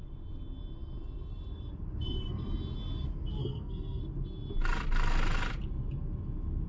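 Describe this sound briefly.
Slow city traffic heard from inside a vehicle: a steady low engine and road rumble.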